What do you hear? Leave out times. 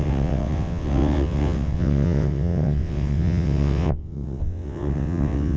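Parallel-twin adventure motorcycle engine working hard off-road, revving up and easing off again and again as the bike climbs and turns on rough ground.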